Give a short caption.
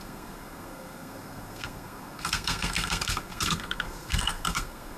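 Computer keyboard typing: several short bursts of rapid keystrokes separated by pauses, with a few single key presses in between.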